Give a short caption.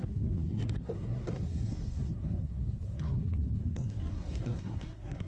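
Wind buffeting the microphone in a steady, uneven low rumble, with scattered small clicks and muffled voices.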